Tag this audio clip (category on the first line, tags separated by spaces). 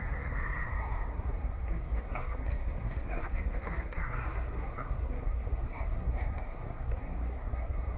Soundscapes > Nature
field-recording soundscape raspberry-pi meadow nature alice-holt-forest phenological-recording natural-soundscape